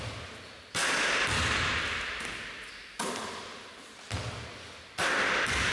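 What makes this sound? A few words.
basketball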